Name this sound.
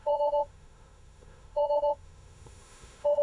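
car warning chime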